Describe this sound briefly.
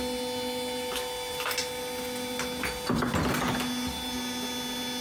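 A powered gun-crushing machine with jaws runs with a steady electric hum. Several times it gives out a burst of loud cracking and crunching as metal barrels and wooden stocks of surrendered firearms are fed in and broken up. Smaller knocks and rattles of the pieces come between the bursts.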